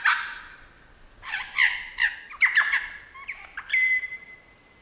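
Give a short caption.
Lyrebird singing: a varied, continuous run of loud whistled notes, many sliding quickly downward in rapid series, broken up by sharp clicks and a few short held tones.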